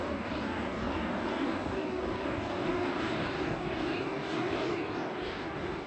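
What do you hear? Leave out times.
Boeing 787-9 airliner on final approach passing low overhead.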